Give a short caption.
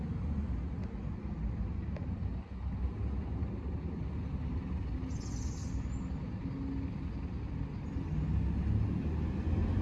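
Bus engines running at a bus station.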